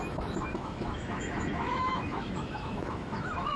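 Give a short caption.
Hens clucking and cackling in a chicken coop, calls coming in repeated bouts: the commotion hens raise around laying their eggs.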